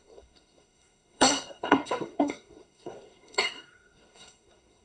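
Dishes clinking: several sharp knocks of tableware between about one and a half and four seconds in, the last one ringing briefly.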